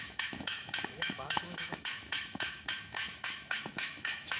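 A rapid, even beat of sharp strikes, about four a second, that stops suddenly near the end. It is the game's signal: the children run while it sounds and stop when it stops.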